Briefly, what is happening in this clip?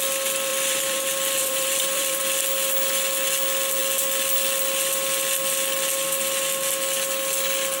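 Stick-welding arc from a 2.5 mm Esab OK 48.00 (E7018 low-hydrogen) electrode burning steadily while running an open root pass. It makes a continuous hiss with a constant hum, unbroken throughout.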